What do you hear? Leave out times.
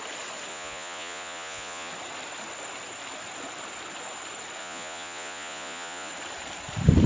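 Muddy stream rushing steadily through and over a jam of fallen logs.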